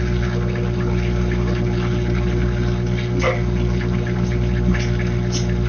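Steady low electrical hum, with faint scratching and a few light ticks from a crayon worked over paper, the ticks falling about halfway through and again near the end.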